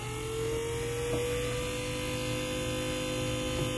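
Small DC motor running under a homemade IGBT motor controller as a throttle pedal is pressed, giving a faint steady whine. Its pitch creeps up slightly in the first second or so as the motor gains speed, then holds, showing the throttle setting the motor's speed. A low hum sits underneath.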